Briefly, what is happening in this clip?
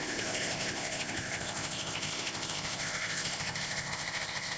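Small steam traction engine driving off: a rapid, even beat from the engine with a steady hiss of steam over it.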